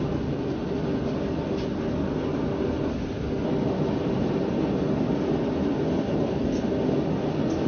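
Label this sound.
hammer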